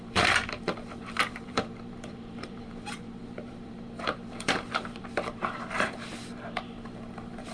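Hard plastic toy parts knocking and clicking as a toy is pried apart by hand: one loud knock about half a second in, then scattered small clicks and taps.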